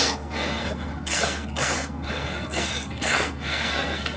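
A person blowing short puffs of breath several times over a bowl of hot salmon rice to cool it, close to the microphone.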